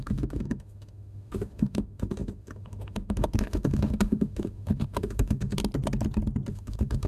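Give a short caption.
Typing on a computer keyboard: rapid, irregular runs of keystrokes with a few short pauses.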